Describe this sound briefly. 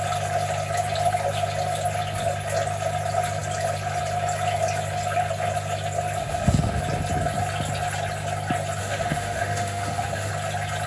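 A steady low hum with an even rushing noise under it, unchanging throughout.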